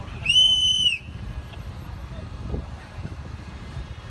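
A single whistle blast lasting under a second, one high steady tone that bends up as it starts and down as it ends, over a low street rumble.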